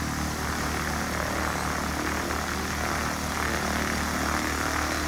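Light single-engine high-wing propeller plane taxiing, its piston engine and propeller running at a steady low idle drone.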